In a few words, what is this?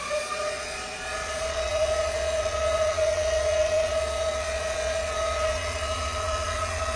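electric hoist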